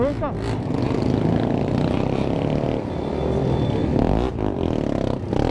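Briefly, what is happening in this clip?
Several motorcycles riding together in a group, their engines running and revving up and down, with wind rushing over the microphone as the bike moves.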